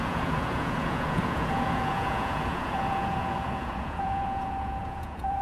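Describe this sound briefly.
Ram 1500's 5.7 L Hemi V8 running at idle, fitted with a newly installed K&N cold air intake.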